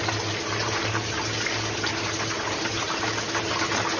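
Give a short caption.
Water steadily trickling and pouring into an outdoor hot-spring bath, with scattered small drips.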